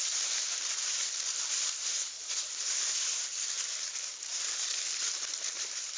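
Dry fallen leaves crackling and rustling as a beagle puppy rolls, scrabbles and pounces in them: a dense run of crisp crunches with a short lull about two seconds in.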